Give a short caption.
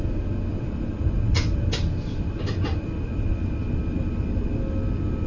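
Steady low rumble of an NS Flirt electric train heard from inside the driver's cab.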